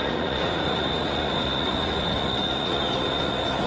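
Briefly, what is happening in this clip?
Electric guitars feeding back through stage amplifiers in a loud, dense wash of noise.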